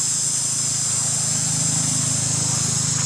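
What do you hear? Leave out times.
Chorus of forest insects, a loud steady high-pitched drone that swells and eases in long waves.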